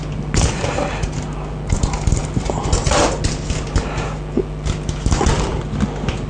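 Light knocks and clicks of a dried-oregano container being handled and opened in a kitchen, scattered through the stretch, the loudest about three seconds in.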